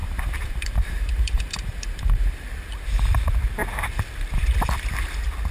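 River water sloshing and lapping close to the microphone, with a rumble of water and handling noise underneath. Scattered sharp knocks and clicks come from handling climbing hardware on a rope line.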